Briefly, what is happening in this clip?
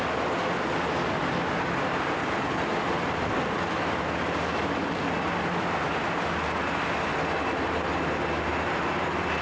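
Military helicopters flying low overhead: a steady rotor and engine drone.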